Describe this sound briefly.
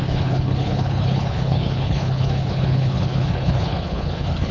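Steyr-Puch air-cooled flat-twin engine of an Invacar Model 70 invalid carriage running steadily, heard from inside the small cabin as the three-wheeler drives along.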